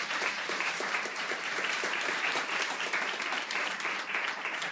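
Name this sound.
applause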